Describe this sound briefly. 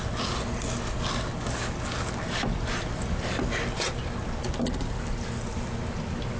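Fillet knife scraping and ticking along the skin and the table top as a Bermuda chub fillet is skinned, over a steady low background rumble.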